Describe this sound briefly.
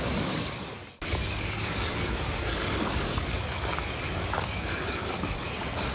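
Cicadas buzzing in pine woods, a steady high shrill over a low rumble.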